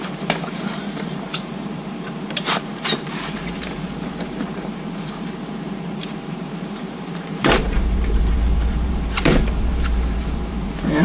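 Breaker bar on a 46 mm socket being struck to break loose a motorcycle's tight rear axle nut: a few light metallic clicks as the bar is set, then two sharp whacks about two seconds apart, with a low rumble beneath them.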